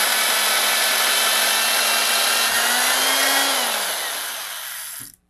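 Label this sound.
electric drill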